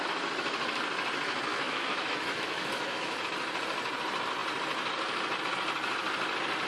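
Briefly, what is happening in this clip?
Heavy 6x6 off-road truck engine running steadily.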